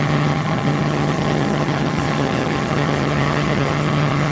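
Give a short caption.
CNC machining centre spindle driving an indexable helix drill through S50C steel by helical interpolation, with through-tool coolant.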